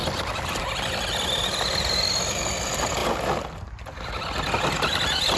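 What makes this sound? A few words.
RC car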